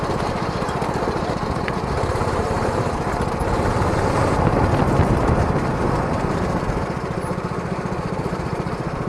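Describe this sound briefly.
Go-kart's small petrol engine running under the driver at speed, heard from on board. Its note rises and falls as the kart accelerates and slows through the track.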